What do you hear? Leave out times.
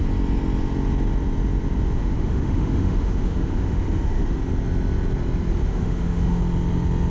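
Motorcycle engine pulling away and accelerating.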